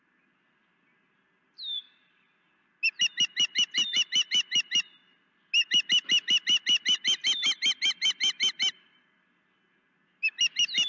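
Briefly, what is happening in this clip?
Osprey calling from the nest.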